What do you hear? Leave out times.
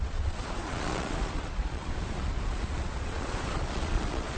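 Ocean surf.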